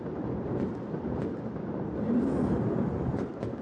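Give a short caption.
Aerial fireworks bursting in a continuous barrage.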